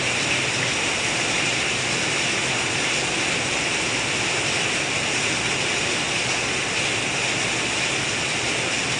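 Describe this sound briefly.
Heavy rain, with runoff pouring off the edge of a ribbed roof in many streams and splashing down, making a steady rushing hiss.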